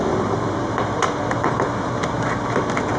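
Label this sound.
tool handling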